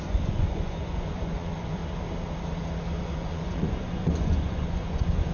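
Idling truck engine, a steady low hum, with a single knock about four seconds in.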